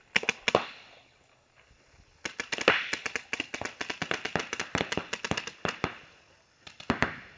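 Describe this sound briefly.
Paintball markers firing.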